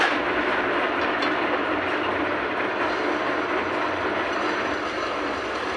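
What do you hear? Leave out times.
Metal lathe running with a steady machining noise while turning meat grinder parts.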